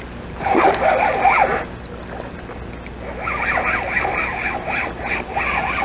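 Spinning reel being cranked with a fine, rattling whir, in three spells with short pauses, as a hooked pike is reeled in.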